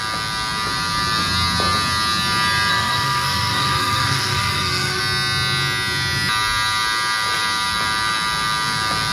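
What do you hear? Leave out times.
Electric beard trimmer running: it starts abruptly and holds a steady buzz.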